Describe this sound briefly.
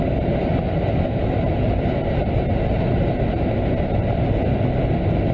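Steady drone of a BMW F30 330d at Autobahn speed, heard inside the cabin: low tyre, wind and engine noise from its straight-six diesel.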